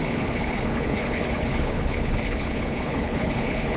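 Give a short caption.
Scania N94UD double-decker bus under way, heard from inside the passenger saloon: steady diesel engine and road noise.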